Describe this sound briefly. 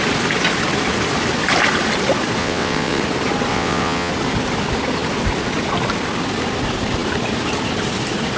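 Shallow stream water running and splashing around a man wading through it.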